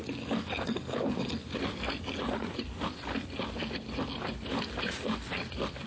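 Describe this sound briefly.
Close-miked wet chewing and lip-smacking of someone eating corn on the cob.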